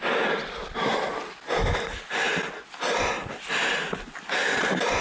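A climber breathing hard and fast in short, regular breaths while scrambling up steep broken rock, with a few light knocks against the rock.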